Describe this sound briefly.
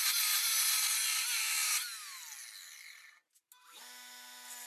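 Abrasive chop saw cutting rusty steel pipe.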